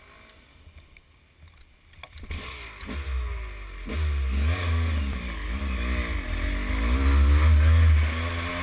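Dirt bike engine heard from the rider's helmet, quiet at first and then coming in about two seconds in, its pitch rising and falling again and again as the throttle is worked up a rocky trail. There is a heavy low rumble underneath and a few sharp knocks along the way.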